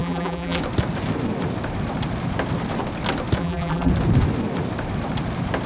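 Steady rain, with scattered sharp drop hits, over a low rumble that swells about three and a half seconds in.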